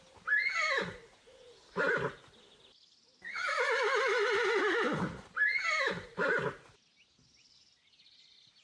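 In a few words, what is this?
horse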